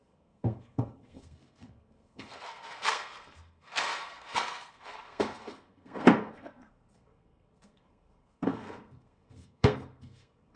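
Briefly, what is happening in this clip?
Kitchen foley of moves around a sink and cupboard: a string of cupboard-door thunks and knocks, with longer stretches of noisy handling in between.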